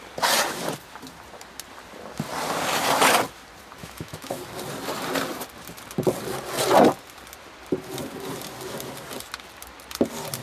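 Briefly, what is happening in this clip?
Snow being scraped and swept off a wooden tabletop with a hand tool, in a string of swishing strokes for much of the time.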